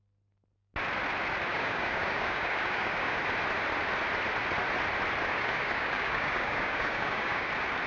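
Audience applauding, steady clapping that cuts in abruptly about half a second in after near silence.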